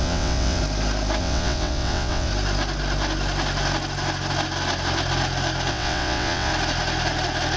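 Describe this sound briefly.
Robinson R22 helicopter's four-cylinder piston engine running steadily during startup.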